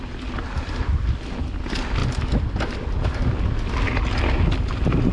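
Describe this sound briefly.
Ragley Big Al hardtail mountain bike rolling down a dirt and stone trail: tyre noise on the loose surface with frequent short clicks and rattles from the bike over bumps, and wind buffeting the microphone throughout.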